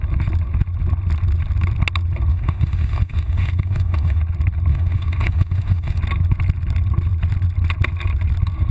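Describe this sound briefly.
Steady low rumble of wind buffeting an action camera's microphone as it moves quickly along a forest trail, with scattered irregular knocks and rattles from the camera jolting.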